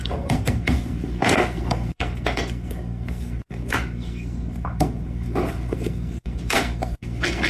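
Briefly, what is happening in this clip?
Fidget toys being handled and set down on a tabletop: irregular sharp clicks, taps and knocks, some in quick clusters, over a faint steady low hum.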